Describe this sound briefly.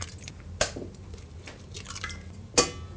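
Eggs being cracked over a stainless-steel mixing bowl: scattered light taps and clicks of shell on metal, a few leaving a brief metallic ring.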